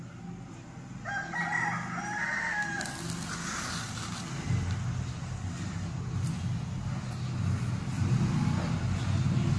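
A rooster crows once, starting about a second in and lasting about a second and a half, over a steady low hum.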